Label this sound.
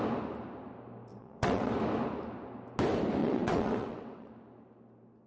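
pistol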